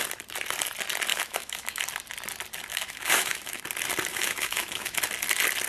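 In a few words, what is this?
plastic wrapper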